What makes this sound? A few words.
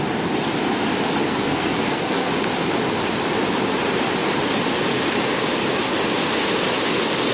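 ocean waves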